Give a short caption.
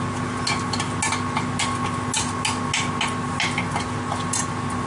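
A spoon clicking and scraping against a flexible plastic cup as thick turmeric-honey paste is scraped out.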